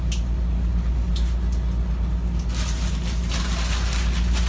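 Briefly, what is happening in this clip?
Clothes and plastic packaging rustling as a pile of bagged clothing is rummaged through, over a steady low hum.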